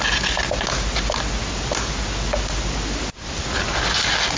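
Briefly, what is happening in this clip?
Soft, irregular clicks and paper crinkling as dark chocolate pieces are set by hand onto muffin batter in paper tulip liners.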